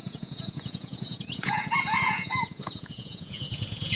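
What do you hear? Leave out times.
A knife scraping scales off a fish and chopping it on a wooden stump block, with about five sharp knocks of the blade on the wood spread through. Insects chirr steadily in the background.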